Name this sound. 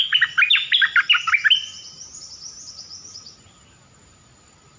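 bulbul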